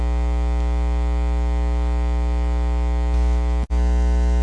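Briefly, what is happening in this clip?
Steady electrical hum with a buzz of many evenly spaced overtones.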